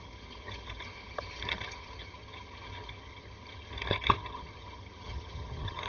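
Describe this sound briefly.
Seawater lapping and splashing against an action camera held right at the sea surface, heard muffled through its waterproof housing.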